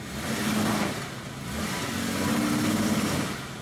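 Jeep Wrangler's engine revving under load as it climbs a rutted clay hill. It swells about a second in and again for longer in the middle, rising a little in pitch, then eases off near the end.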